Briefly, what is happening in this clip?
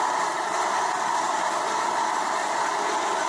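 Industrial rotary floor polisher running steadily on a white pad, spreading carnauba paste wax across a burnt-cement floor. The motor and pad noise is loud and even.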